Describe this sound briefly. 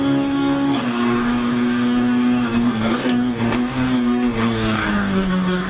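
Citroën rally car's engine heard from inside the cabin under hard acceleration.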